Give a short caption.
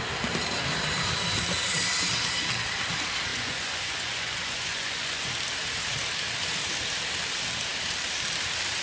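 Model freight train with wagons carrying lorries rolling past close by.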